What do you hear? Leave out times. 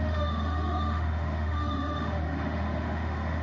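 John Deere 329E compact track loader's diesel engine running steadily.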